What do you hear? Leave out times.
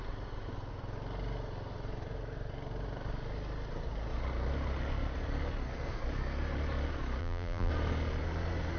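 Hero XPulse 200 single-cylinder motorcycle engine running under way on a rough dirt track, with a low rumble of wind and road underneath.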